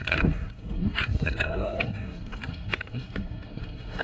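Wind buffeting the microphone as a ragged low rumble, with a few sharp knocks in the first second and a half and a brief snatch of a voice around the middle.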